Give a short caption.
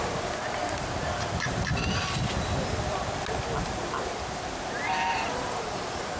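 Waterfowl in an aviary enclosure calling.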